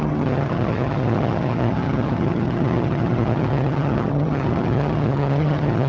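Loud, steady running of a model aircraft's motor heard up close through the onboard camera. Its pitch wavers, with a brief dip and recovery nearly four and a half seconds in.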